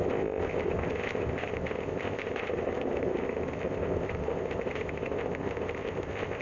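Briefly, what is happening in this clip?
Steady riding noise from a camera on a moving bicycle: wind and tyre noise on wet pavement, with many small ticks throughout.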